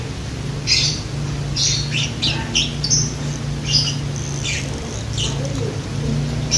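Birds chirping: short high chirps scattered through, some in quick runs, over a low steady hum.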